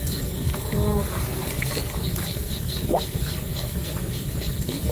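Steady wind rumble on the microphone over water sloshing around the wader, with a faint short rising chirp about three seconds in.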